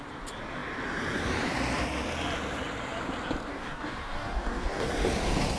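Street traffic passing with wind buffeting the microphone: a steady road noise that swells about half a second in and stays up, over a low gusty rumble.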